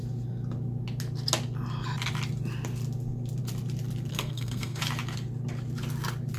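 Cosmetic product packaging being opened by hand: scattered crinkling and crunching rustles with small clicks, busiest in the second half, over a steady low hum.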